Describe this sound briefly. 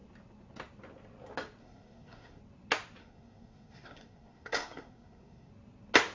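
Toy tabletop pinball's plastic flippers being worked with the side buttons.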